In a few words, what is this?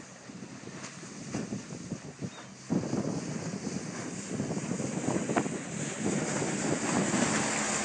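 outboard motor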